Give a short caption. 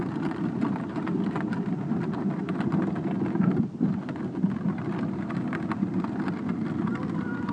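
Battery-powered Barbie ride-on toy jeep driving on asphalt: its electric motor and gearbox running and its hard plastic wheels rolling with a rough, crackly rumble.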